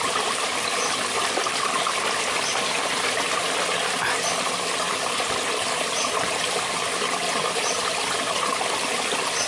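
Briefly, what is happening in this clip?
Mountain stream trickling over rocks, steady throughout.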